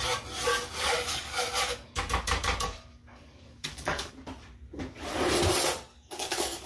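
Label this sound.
whisk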